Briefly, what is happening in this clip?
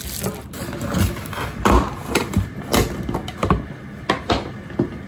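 Irregular knocks and clatter of plastic food containers being handled and set down on a kitchen counter.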